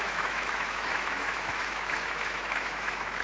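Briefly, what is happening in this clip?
Large audience applauding.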